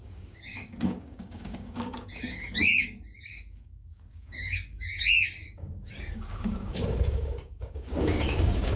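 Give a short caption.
Cockatiels and a red-rumped parakeet in a small wooden carrier cage calling in short chirps, in quick runs throughout.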